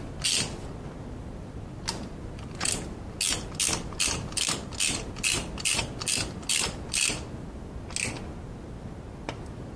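Ratchet wrench clicking as a spark plug is run back into the cylinder head. Two separate clicks come first, then a steady run of about a dozen clicks at two to three a second, and a last click after a pause.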